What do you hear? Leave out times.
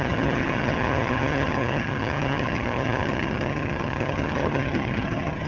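Enduro dirt bike engine heard on board, its revs rising and falling with the throttle along a trail.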